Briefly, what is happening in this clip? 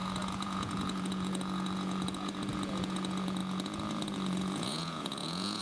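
RC model airplane's small engine and propeller running.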